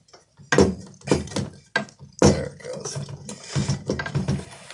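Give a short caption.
Irregular metal clicks and knocks as the hinge piece of a school-bus extended stop arm is worked into its support bracket, a snug fit.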